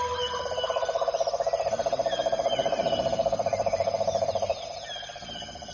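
Nature ambience: a fast, evenly pulsing trill with scattered short bird chirps above it. The trill drops in level about five seconds in and the whole fades out.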